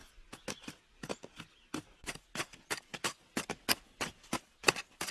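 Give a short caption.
Metal-bladed hand hoes chopping and scraping into dry, crumbly soil, with two diggers working at once.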